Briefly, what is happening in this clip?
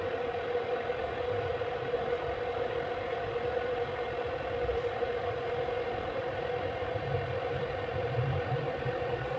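Electric bike battery charger's cooling fan running with a steady whir while it charges the battery.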